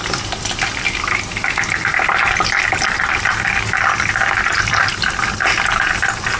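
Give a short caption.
Battered pork chops deep-frying in oil in a pan: a steady crackling sizzle with scattered sharp pops.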